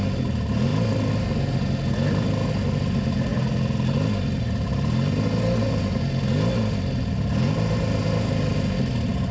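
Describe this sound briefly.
Racing sidecar outfit's engine held at high revs and blipped while stationary.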